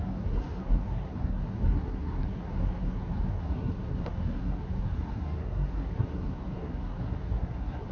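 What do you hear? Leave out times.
A car driving on a city street, heard from inside the cabin: a steady low road-and-engine rumble, with a few faint clicks now and then.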